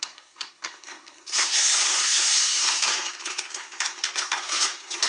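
Clicks and knocks of plastic printer parts being handled and forced apart, with a loud rasping noise lasting about a second and a half near the middle.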